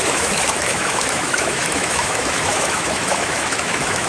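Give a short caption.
Creek water running steadily through a metal sluice box.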